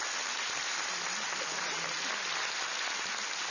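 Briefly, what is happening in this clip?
Audience applauding.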